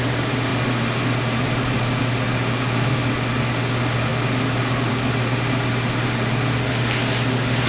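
A steady low hum with a faint hiss, unchanging throughout.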